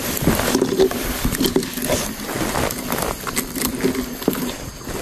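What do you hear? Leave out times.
Nylon gill net being handled as a fish is worked free of the mesh in a small boat: irregular rustles, small knocks and clicks against the boat.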